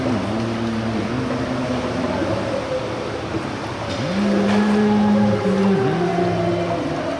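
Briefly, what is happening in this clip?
Pool water splashing and churning as a person is plunged under and lifted back up in a full-immersion baptism.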